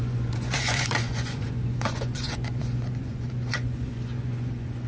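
A card clearance tag being handled and flipped against a plastic shelf price strip: a few short rustles and light clicks, one sharper click about three and a half seconds in, over a steady low hum.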